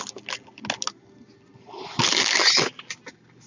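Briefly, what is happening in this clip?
Foil wrapper of a Bowman Chrome baseball card pack crinkling as it is torn open and pulled off the cards.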